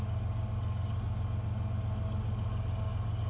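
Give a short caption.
Union Pacific ES44AC diesel locomotives running under power, heard from a car pacing them.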